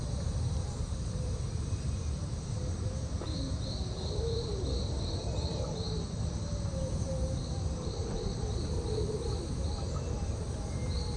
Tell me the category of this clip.
Soundscapes > Nature